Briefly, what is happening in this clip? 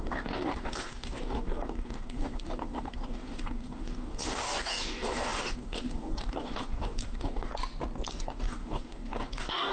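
Close-miked eating of a large cooked prawn: biting, chewing and sucking at the shell and meat.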